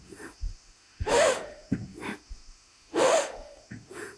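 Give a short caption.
A person breathing hard in time with a repeated yoga movement.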